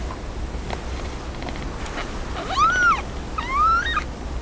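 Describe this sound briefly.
Siamese kittens about two weeks old mewing while nursing.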